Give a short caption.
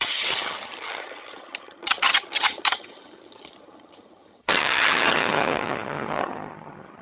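Savage Axis bolt-action rifle in .350 Legend fired, the shot echoing away slowly.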